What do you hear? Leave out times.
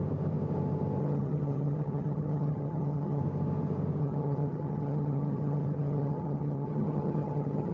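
Passenger ferry running underway.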